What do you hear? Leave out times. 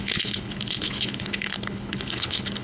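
Cloth reptile shipping bag rustling and crinkling in short, irregular bursts as fingers work at its knot to get it open.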